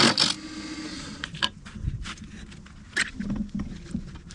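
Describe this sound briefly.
A turning gouge cutting a spinning hardwood blank on a wood lathe, a rough scraping and shaving noise that comes in spells.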